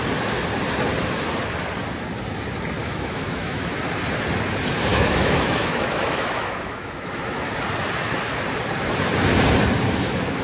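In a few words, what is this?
waves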